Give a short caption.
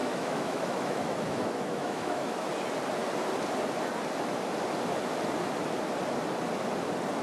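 Heavy rain pouring down, a loud steady hiss with no breaks.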